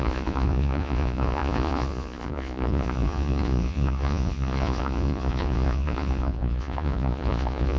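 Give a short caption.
Mountain bike ridden fast down a dirt flow trail: tyres running over the ground and the bike rattling and knocking over bumps, with wind buffeting the microphone.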